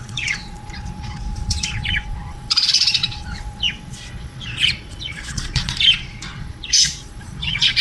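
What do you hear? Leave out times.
Caged budgerigars chirping and chattering in quick, short, high calls throughout.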